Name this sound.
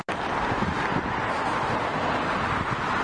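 wind noise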